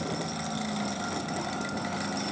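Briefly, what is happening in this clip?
Excavator-mounted hydraulic pile driver working a steel Larssen sheet pile into the ground: a loud, steady mechanical drone with a low hum that wavers in pitch.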